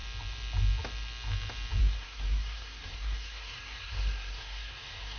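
Steady electrical hum and buzz made of many fine tones, over uneven low rumbling swells, with a couple of faint clicks.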